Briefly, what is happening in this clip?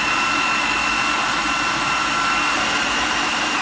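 Electric food chopper running steadily with a high whine as it grinds cooked chana dal and beef mince into a fine paste.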